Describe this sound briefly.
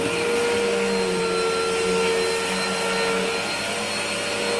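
Bissell Helix upright vacuum cleaner running on carpet, its motor giving a steady whine.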